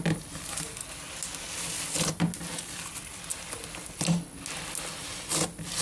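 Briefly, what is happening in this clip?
Cloud slime thickened with expanding instant snow being kneaded and stretched by hand.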